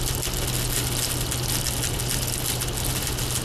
Mile End, Montreal, QC, Canada - Air conditioner broken with water drop by night
Air conditioner broken with water drop by night
REC: DPA 4060, AB